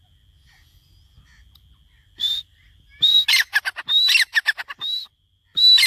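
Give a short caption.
Grey francolin calling.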